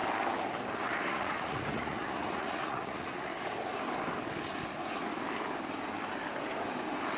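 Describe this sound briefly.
AH-1Z Viper attack helicopter flying low and coming in to hover near the ground: steady rotor and turbine noise throughout.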